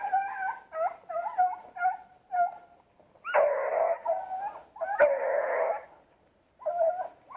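Beagles baying in a string of short, pitched yelping calls, broken by two harsher, louder bays near the middle; a single sharp click sounds about five seconds in.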